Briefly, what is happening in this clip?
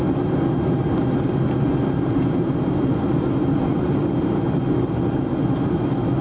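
Boeing 747SP in flight, heard inside the cabin: a steady, low rush of jet engine and airflow noise with a faint even hum.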